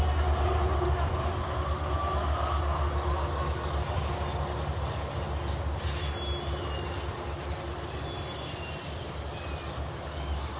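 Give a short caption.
Outdoor ambience.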